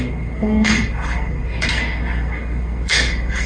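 A few sharp hand clicks and taps, spaced about a second apart, the loudest about three seconds in.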